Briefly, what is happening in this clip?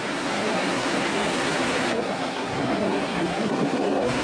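Steady rush of surf on a beach, with wind on the microphone.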